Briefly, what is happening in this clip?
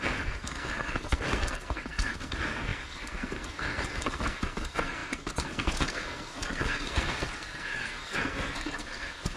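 Skis scraping and clattering over the snow through a series of turns, with wind rumbling on the microphone.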